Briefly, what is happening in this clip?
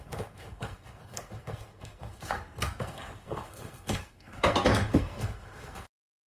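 Scissors snipping and scraping through packing tape on a cardboard box, with taps and rustles of the cardboard being handled.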